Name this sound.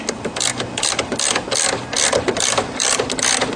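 ratchet wrench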